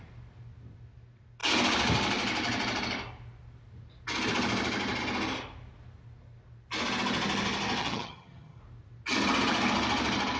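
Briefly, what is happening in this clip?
Simulated rapid-fire gunfire for a toy gun fight.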